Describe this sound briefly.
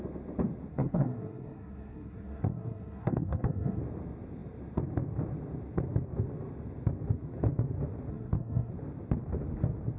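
Aerial firework shells bursting in a rapid, near-continuous finale barrage.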